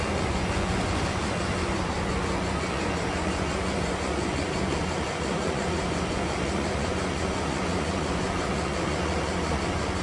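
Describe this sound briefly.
Diesel locomotive idling steadily with a low drone.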